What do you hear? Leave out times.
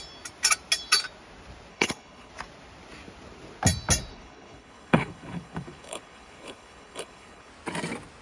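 Camp cooking gear being handled: irregular metal clinks, clanks and short scrapes as a single-burner stove top is fitted to a small propane cylinder and a can and pot are handled.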